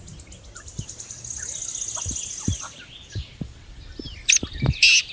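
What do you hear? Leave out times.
Several birds chirping and calling in quick, overlapping series of high notes, many of them falling in pitch.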